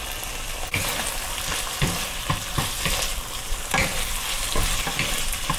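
Sliced beef, onions and dried chilies sizzling in a hot oiled non-stick wok as they are stir-fried with two wooden spatulas, which knock and scrape against the pan several times.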